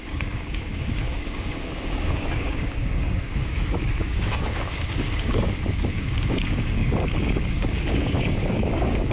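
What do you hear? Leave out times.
Wind buffeting the microphone of a camera riding along on a moving bicycle, with scattered knocks and rattles.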